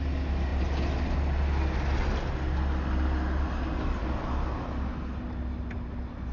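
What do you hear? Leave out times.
A rail tamper maintenance machine rolling past on the track, with a fast, even ticking over its running.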